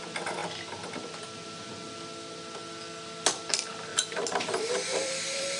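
Sharp knocks of a hammer on the hardwood frame, a few at the start and a quick cluster a little past the middle. Then an electric power tool's motor starts with a short rising whine and runs steadily.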